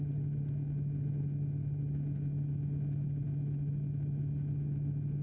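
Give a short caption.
Cabin noise in an Airbus A340-600 on approach: a steady loud rush of air and engine drone.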